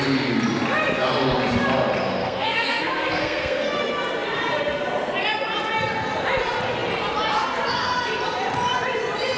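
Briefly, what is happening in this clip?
Basketball bouncing on a hardwood gym floor, with players' and coaches' voices calling out and echoing through the gym.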